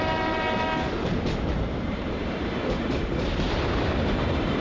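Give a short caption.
Freight train approaching, its rumble growing steadily louder.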